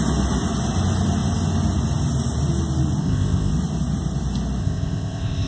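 Steady low background rumble, like a motor running, with no distinct events.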